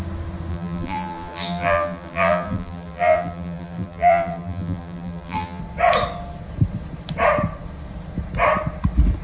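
A two-tone ding-dong doorbell chime rung twice, about half a second in and again near the middle, with a border collie barking about ten times in reply to it, fairly quietly.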